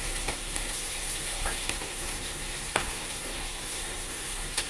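Chopped onions sizzling as they fry in oil in a non-stick kadai, stirred with a steel spatula that scrapes and clicks against the pan now and then.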